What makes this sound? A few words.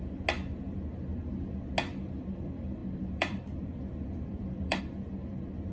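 metronome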